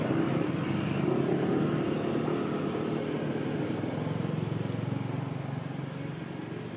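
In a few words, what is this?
vehicle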